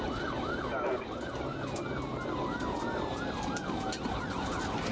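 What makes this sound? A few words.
police siren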